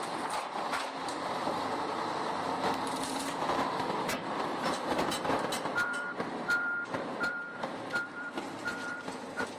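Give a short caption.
Forklift running and working at close range, its motor and hydraulics steady under frequent clanks and knocks.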